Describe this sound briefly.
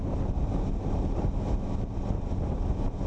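Steady wind rush on the microphone and road noise from a vehicle at highway speed, with engine hum underneath.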